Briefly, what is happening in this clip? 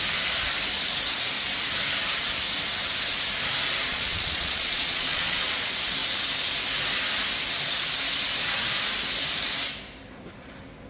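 Loud, steady hiss of compressed air venting from a Class 390 Pendolino electric train standing at the platform.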